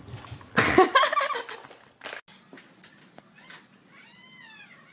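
A house cat meows once near the end, a short call that rises and then falls in pitch. About a second in there is a louder, brief noisy burst.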